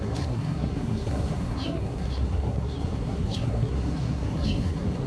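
House sparrows chirping: a string of short, falling chirps, one every half second or so, over a steady low rumble.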